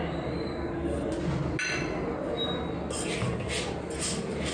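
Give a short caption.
A hand rubbing a dry flour, semolina and ghee mix in a metal bowl.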